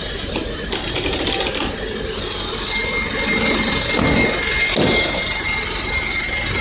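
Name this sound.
knock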